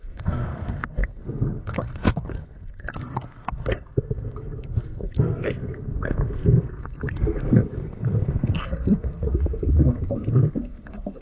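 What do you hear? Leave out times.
Underwater sound heard through a camera's housing: a muffled gurgling wash of water with many irregular sharp clicks and knocks.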